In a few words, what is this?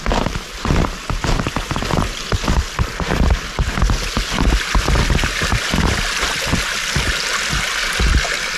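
footsteps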